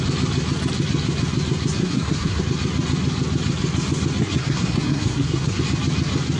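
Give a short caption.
A small engine running steadily with a rapid, even pulse.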